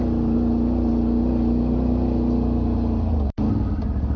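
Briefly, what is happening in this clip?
ATV (quad bike) engines running over a rough off-road track, the revs repeatedly rising and falling as the throttle is worked.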